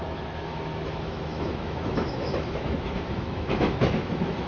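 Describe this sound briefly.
Tobu 6050 series resistance-control electric train running at speed, heard inside the motor car.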